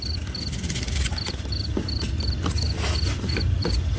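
Small salvaged printer DC motor of a homemade mini lathe running with a low hum, while a cutter blade shaping the spinning styrofoam blank makes several sharp scrapes and squeaks. A cricket chirps steadily at about three chirps a second.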